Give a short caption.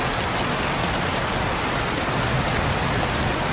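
Steady rain: an even hiss with scattered faint drop ticks and a couple of soft low bumps.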